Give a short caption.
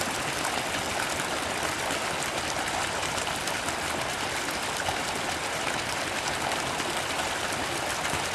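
Steady rush of running water. It changes abruptly in level and tone a few times.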